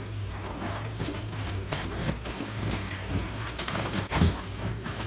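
Ferret playing, making quick soft clucking chuckles (dooking).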